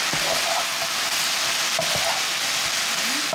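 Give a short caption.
Sliced bell peppers and red onion sizzling in a nonstick frying pan while a wooden spatula stirs them, knocking and scraping against the pan now and then.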